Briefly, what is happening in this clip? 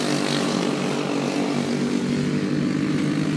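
Racing karts' small single-cylinder engines droning as the karts lap a short oval.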